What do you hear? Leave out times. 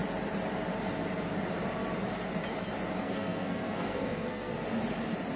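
Feed mixer truck running and unloading feed through its side discharge conveyor: a steady mechanical drone with a low hum.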